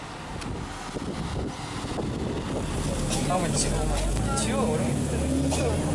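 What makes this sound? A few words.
bus engine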